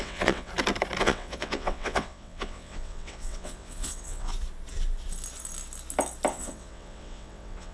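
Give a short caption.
Cats batting at a play-ball scratcher toy, knocking the balls about inside it and clawing at it, in irregular bursts of clicking and rattling with quieter stretches between.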